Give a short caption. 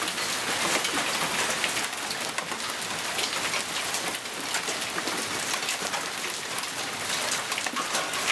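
Hail mixed with heavy rain falling on hard outdoor surfaces: a dense, steady patter of countless small ticks over the hiss of the downpour.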